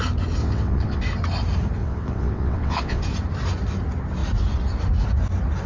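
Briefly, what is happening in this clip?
Screwdriver prying and scraping the silicone-sealed valve cover off a Honda GCV engine: scattered scrapes, clicks and taps of tool on metal.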